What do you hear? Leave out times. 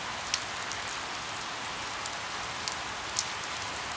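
Steady rain falling.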